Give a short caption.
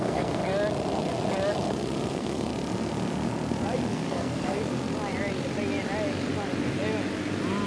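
Racing go-karts' small flathead engines running hard, several overlapping, their pitch rising and falling as the karts accelerate and lift through the turns.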